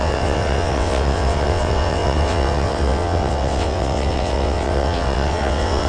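A steady low rumble with an even hiss over it, unchanging throughout, with no distinct sounds standing out.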